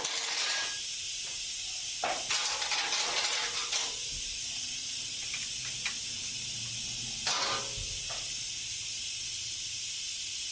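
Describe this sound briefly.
Pneumatic brake bleeder running on shop compressed air, drawing clutch fluid out through the slave cylinder's open bleeder valve: a steady hiss of air through the tool.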